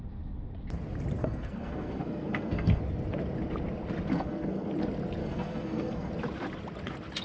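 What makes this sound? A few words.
boat engine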